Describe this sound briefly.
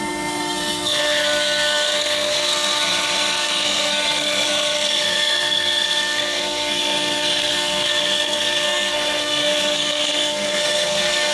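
CNC router spindle milling a wooden workbench top: a steady machine whine over continuous cutting noise.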